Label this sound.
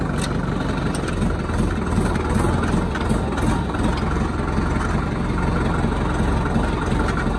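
tractor engine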